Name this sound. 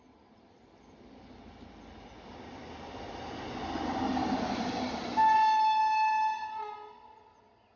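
locomotive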